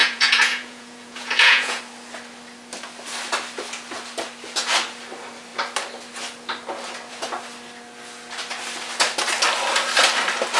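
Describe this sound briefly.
Metal bar clamps being handled and set on a glued-up table edge.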